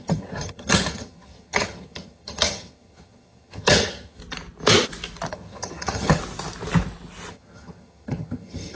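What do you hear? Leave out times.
Irregular clicks, knocks and rustles of luggage being handled: a hard-shell suitcase and a metal-framed barber case being opened, moved and fitted together.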